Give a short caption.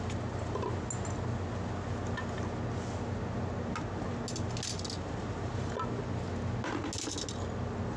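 Hand-tool work on the wooden step of a ship's rope embarkation ladder: a hacksaw rubbing and sawing at the step.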